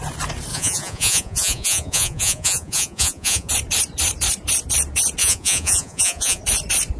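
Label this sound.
spray can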